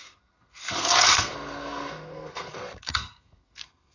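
Paper and stickers being handled on a desk: a rustling scrape about a second in, then a single sharp click near the end.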